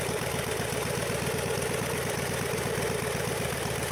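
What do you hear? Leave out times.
Harley-Davidson 1340 cc Evolution air-cooled V-twin running steadily at idle, a dense, even run of exhaust pulses at a constant level.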